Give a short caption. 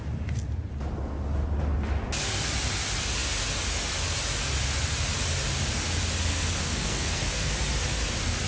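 Compressed-air gravity-feed spray gun spraying paint.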